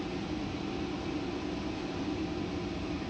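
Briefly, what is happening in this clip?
Steady hum and air-conditioning noise of a Taichung MRT Green Line metro train standing at a station platform.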